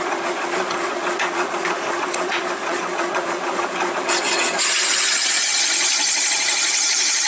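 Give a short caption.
Large step drill bit spinning in a machine spindle and cutting 7075 aluminum plate. A steady motor hum runs throughout.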